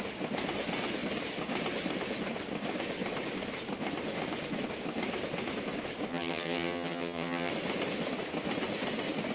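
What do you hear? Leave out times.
Container freight train's flat wagons rolling steadily past, wheels clattering over the rail joints.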